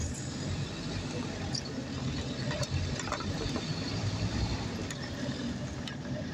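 Scania OmniCity bus heard from inside the passenger saloon: steady engine and road noise, with a few short clicks scattered through it.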